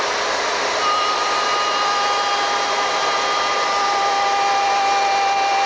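Table-mounted wood router running steadily: a constant airy motor noise, with a high whine that comes in about half a second in and holds.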